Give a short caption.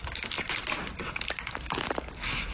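Cat crunching dry kibble up close: a rapid, uneven crackle of chewing, with pellets shifting in a plastic bowl.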